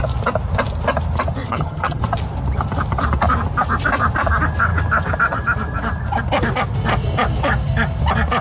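White domestic duck quacking repeatedly in quick runs of short quacks, about three a second, with a brief pause about five and a half seconds in.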